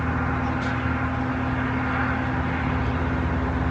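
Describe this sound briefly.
Steady low hum of room background noise, with a few faint clicks now and then.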